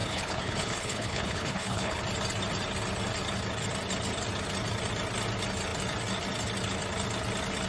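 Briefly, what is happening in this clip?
Mercedes-Benz OM 501 LA V6 turbo diesel of an Actros truck idling steadily, heard close up at the engine bay.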